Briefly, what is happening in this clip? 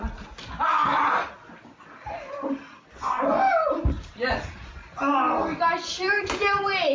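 People's voices exclaiming and calling out in bursts, with a few sharp thuds.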